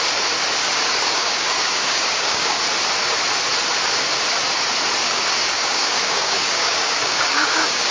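Steady rushing of stream water, an even hiss with no break, with a few faint short sounds near the end.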